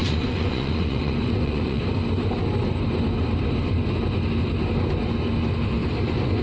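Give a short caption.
ZCUP-30 diesel-electric locomotive under way, with a steady, loud mix of engine and track noise.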